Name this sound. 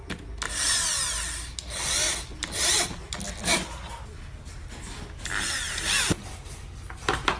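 power drill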